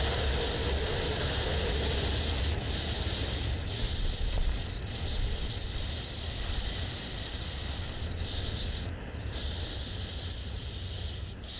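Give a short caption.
Motor scooter riding along a road: its engine running under a steady rumble of wind and road noise on the mounted camera.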